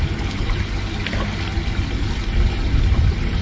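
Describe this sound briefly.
Water lapping and trickling against a boat's hull.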